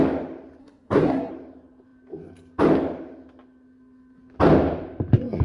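Four gunshots at uneven intervals of roughly one to two seconds, each with a booming echo that dies away in an indoor shooting range. A steady hum runs underneath, and a flurry of close clicks and knocks comes near the end.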